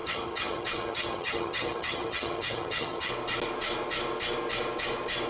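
Rels model 2000 brake lathe running with its spindle motor on, turning a brake drum before the cutter touches it: a steady hum under an even, hissing swish that repeats about three and a half times a second.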